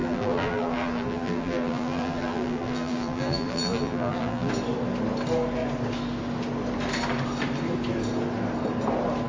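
Low murmur of onlookers' voices over a steady low hum, with a few faint clicks; no shot is struck.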